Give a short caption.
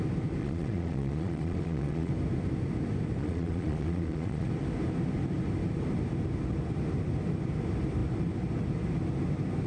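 Steady cabin noise inside a Boeing 737-800 descending to land: a low, even rumble of its CFM56-7B engines and the airflow past the fuselage, with a faint high whine above it.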